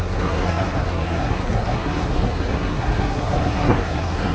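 Engine of a motorized outrigger boat running steadily under way: an even, loud low rumble.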